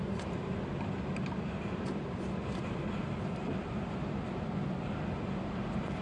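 Steady drone of running machinery with a low hum, and a few faint clicks of metal being handled.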